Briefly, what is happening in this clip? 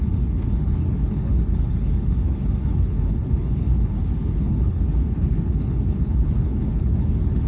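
Airbus A350 cabin noise on final approach: a steady, low rumble of engines and airflow, heard from inside the cabin, with a faint steady hum above it.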